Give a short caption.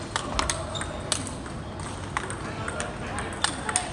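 Table tennis balls struck by rubber paddles and bouncing on tables.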